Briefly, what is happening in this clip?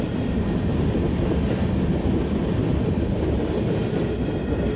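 Covered hopper cars of a freight train rolling past close by: a steady rumble of steel wheels on the rails, with faint clacking and thin high ringing from the wheels.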